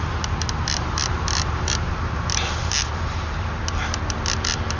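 Heavy fishing reel clicking and ratcheting unevenly, several clicks a second, as line is worked under load from a large white sturgeon. A steady low hum runs underneath.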